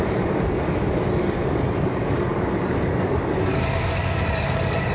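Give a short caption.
Diesel freight locomotives and their trains passing, a steady rush of wheel and engine noise.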